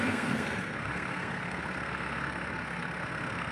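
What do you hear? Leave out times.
Heavy vehicle engine running steadily, with scattered clicks and knocks.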